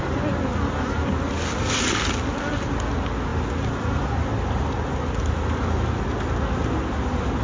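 Honeybees from an opened nucleus colony buzzing steadily, a low even hum, with one brief scraping rustle about two seconds in.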